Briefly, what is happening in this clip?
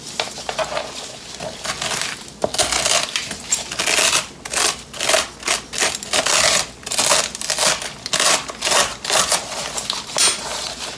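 A slotted metal spoon scraping seeds and stringy pulp out of a raw halved spaghetti squash, in repeated short strokes.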